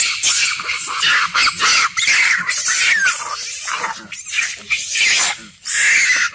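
Monkeys calling in a rapid run of short, high-pitched squeals, some sliding up and down in pitch.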